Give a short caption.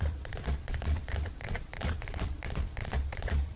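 Fingers tapping rapidly on a stretched canvas print close to the microphone, each tap with a deep thump from the taut canvas.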